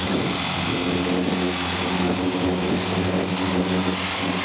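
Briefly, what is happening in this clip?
Corded electric random-orbital (DA) sander running steadily against the bus's steel body panel: a constant motor whine under the hiss of the disc, sanding the old primer down toward bare metal.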